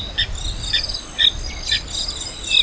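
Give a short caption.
Bush ambience: a dense, continuous chorus of insects chirping rapidly and high-pitched, with bird calls mixed in.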